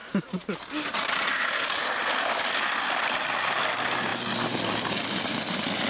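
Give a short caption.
A round plastic sled sliding down an icy snow slide.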